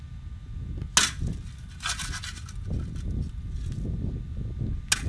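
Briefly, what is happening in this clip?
A wooden-handled digging tool striking hard ground.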